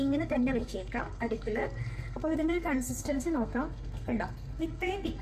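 A person talking over a pan of thick curry gravy simmering and bubbling, with a steady low hum underneath and a brief hiss a little past halfway.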